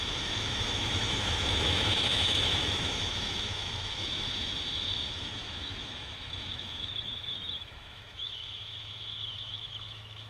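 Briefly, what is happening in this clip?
Honda Nighthawk 750 motorcycle riding along, its inline-four engine note rising and falling with the throttle.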